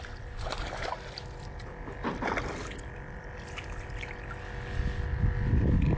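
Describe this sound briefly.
Wind buffeting and clothing rubbing against a body-worn camera's microphone, with a faint steady hum underneath.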